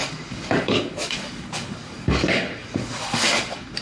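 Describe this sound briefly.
Workshop handling noises: irregular knocks and clunks with short rubbing and scraping sounds between them, as a workpiece and tools are moved and set down.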